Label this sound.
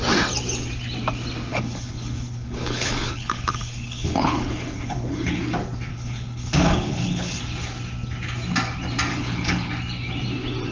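footsteps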